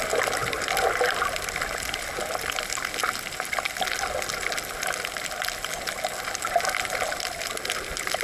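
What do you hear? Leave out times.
Underwater water noise picked up by a submerged camera.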